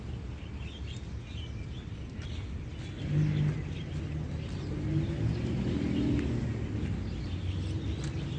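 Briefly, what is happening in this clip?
Road traffic with birds chirping: a steady low traffic rumble.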